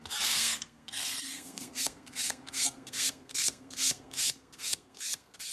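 Small piece of sheet wood rubbed back and forth by hand on a sheet of sandpaper, bevelling its edge. There are three long strokes at first, then shorter, quicker strokes about two and a half a second.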